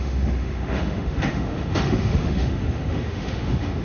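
Freight cars, covered hoppers and tank cars, rolling slowly through a rail yard over a steady low rumble. The wheels click over rail joints a few times about 1 to 2 seconds in.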